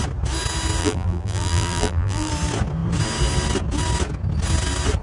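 Power drill boring holes through a thin board, run in short bursts: about eight spurts of motor whine and cutting noise, each under a second, with brief stops between them.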